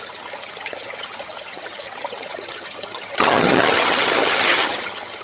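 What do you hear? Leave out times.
Shallow lake water trickling and lapping at the shore.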